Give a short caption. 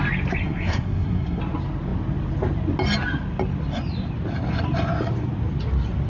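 Steel cleaver chopping green onions on a wooden chopping board.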